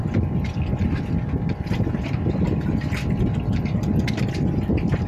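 Wind buffeting the microphone over water around a floating drum boat: a dense, uneven rumble with a faint steady hum underneath and a few small clicks.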